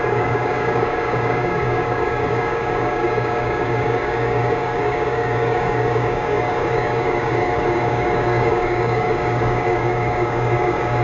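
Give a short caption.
KitchenAid tilt-head stand mixer's motor running at a steady speed, a constant whine over a low hum, as its dough hook turns flour, water and yeast into a sticky, shaggy bread dough in the steel bowl.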